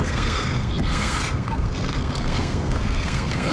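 Water sloshing and splashing around a kayak in rough sea, with steady wind rumble on the microphone and a few small knocks.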